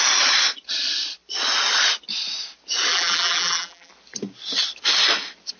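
A person blowing up a rubber balloon by mouth: a run of hard puffs of breath into it, each under a second long, with short pauses between for breaths in.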